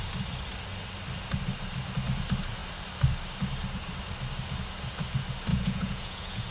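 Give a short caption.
Light, irregular clicks of typing on a computer keyboard over a steady low rumble.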